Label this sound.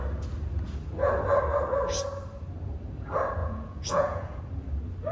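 dog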